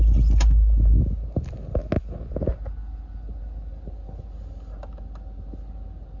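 A low rumble for the first second, then four sharp clicks in quick succession about two seconds in, over the faint steady hum of a 2013 Chevy Tahoe idling.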